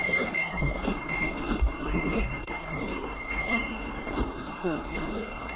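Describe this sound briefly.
Bells hung on grazing cattle ringing steadily, a jumble of overlapping clanks from several bells of different pitches.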